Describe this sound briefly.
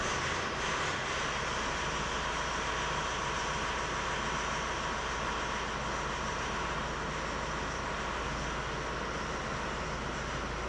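Fendt tractor's diesel engine running steadily with a deep rumble, loud and echoing in a machinery hall.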